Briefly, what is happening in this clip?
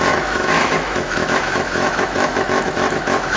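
Arctic Cat 303 single-rotor Wankel engine catching and running, uneven, with brief surges now and then. It is running, but not right, on a carburetor that is not yet dialled in.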